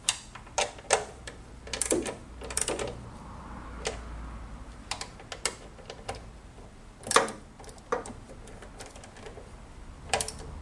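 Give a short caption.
Irregular metallic clicks and knocks as an ignition coil is fitted to its bracket and its clamp screw is done up with a hand tool.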